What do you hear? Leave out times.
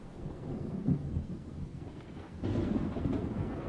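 Thunder rumbling in long rolls over a steady wash of rain.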